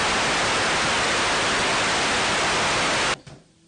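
Steady hiss of analog TV static, cutting off suddenly a little over three seconds in.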